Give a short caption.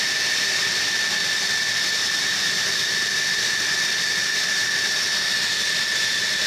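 F-16 jet engine running on the ground, its engine kept running for hot-pit refuelling: a loud, steady rushing hiss with a high whine held on one pitch.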